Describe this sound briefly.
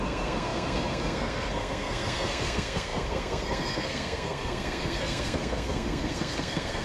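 Freight cars of a long mixed freight train rolling past close by: steel wheels on the rails, a loud, steady rolling noise.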